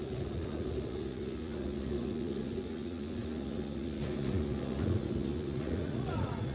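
Hydraulic scrap metal baler running as its hinged top lid closes: a steady hydraulic hum made of two held tones over a low rumble. The higher tone stops about five and a half seconds in, and a few short squeaks follow.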